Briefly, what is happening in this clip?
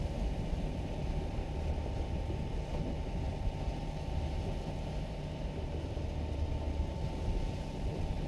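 Fishing boat's engine running steadily.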